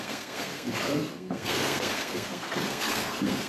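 Clear plastic silage bags rustling and crinkling as they are handled and tied, in irregular bursts, with people's voices in the background.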